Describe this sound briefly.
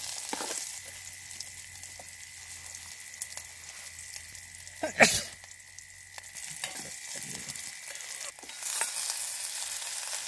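Chopped onions, green chillies and garlic sizzling in a little oil in a steel pot on a portable gas stove, with a steel spoon now and then scraping the pot.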